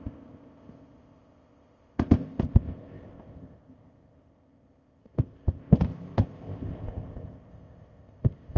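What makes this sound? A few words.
fireworks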